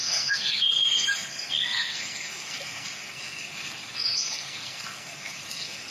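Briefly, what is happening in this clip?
Several birds singing and chirping, a mix of short high calls and whistles over a faint hiss.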